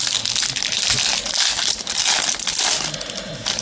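Foil wrapper of a Topps Match Attax trading-card packet crinkling and tearing as it is ripped open and handled, a dense run of crackles.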